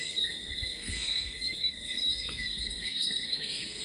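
A steady chorus of insects ringing at two even high pitches, with short bird chirps over it and a few soft low thumps about a second in.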